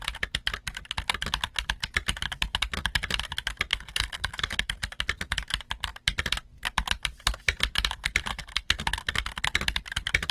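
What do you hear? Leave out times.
Continuous fast typing on an MK870 mechanical keyboard in its stock build, with a steel plate, plate-mounted stabilizers, JWK Black linear switches and DCX keycaps: a dense stream of keystrokes.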